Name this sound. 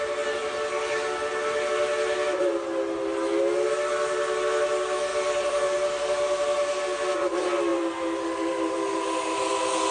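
steam whistle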